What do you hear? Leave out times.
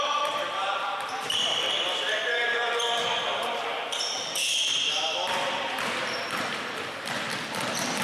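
Voices calling out across a large, echoing gym while a basketball bounces on the wooden court during play.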